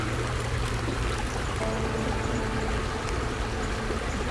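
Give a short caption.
Small creek flowing over mossy rocks: a steady, even rush and trickle of running water.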